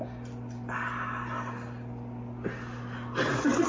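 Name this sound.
drinking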